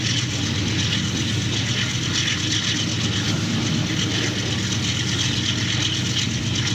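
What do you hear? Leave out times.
AGE-30 diesel-electric locomotive working under power as the express picks up speed again.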